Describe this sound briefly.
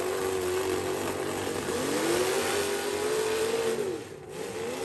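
Several demolition derby cars' engines revving up and dropping back again and again as they accelerate and reverse, several at once, their pitch rising and falling in repeated sweeps.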